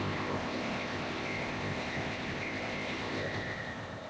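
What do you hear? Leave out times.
N700-series Shinkansen bullet trains passing at high speed: a steady rushing of wheels on rail and air.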